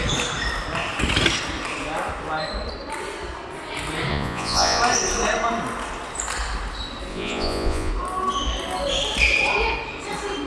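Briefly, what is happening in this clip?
Table-tennis balls clicking repeatedly off bat and table in quick succession during a footwork drill, echoing in a large sports hall.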